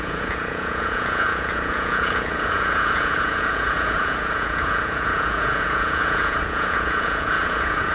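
Enduro motorcycle engine running steadily while the bike rides over snow.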